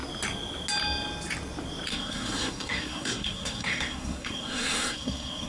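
Light clicks and taps of fingers on a metal plate as chicken is picked apart by hand, with one ringing metallic clink about half a second in.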